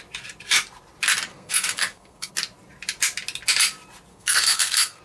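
Steel slide of a Springfield Hellcat pistol being fitted back onto its polymer frame: a string of short metallic clicks and scrapes. A longer, ringing metal-on-metal slide comes about four and a half seconds in.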